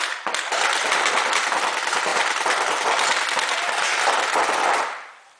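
Several reball markers firing in rapid, continuous volleys, a dense clatter of shots that dies away about five seconds in.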